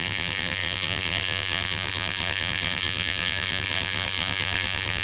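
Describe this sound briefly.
Fresh ginger root grated on a metal rasp grater.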